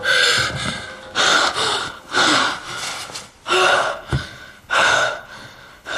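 A girl gasping and panting hard: five heavy breaths, about a second apart.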